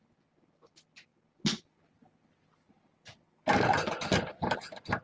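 A single sharp click about a second in, then close rustling and knocking for a couple of seconds near the end as someone moves and handles things right next to the microphone.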